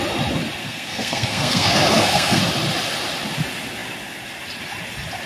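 Small freshwater waves of Lake Huron breaking on a sand beach: one wave surges and washes up the shore about one and a half seconds in, then fades as it draws back, and the next begins to build near the end.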